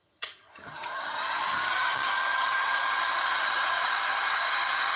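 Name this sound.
heat gun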